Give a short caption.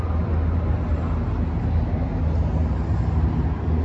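Steady low engine hum of a motor vehicle, swelling slightly in loudness and easing again.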